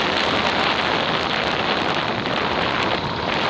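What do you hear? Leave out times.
Wind rushing over a Nilox action camera's microphone on a moving motorcycle, a steady loud rush with no clear engine note.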